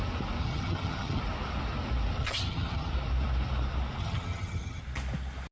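Steady low outdoor rumble, with one sharp crack about two seconds in and a fainter click near the end, then the sound cuts off abruptly.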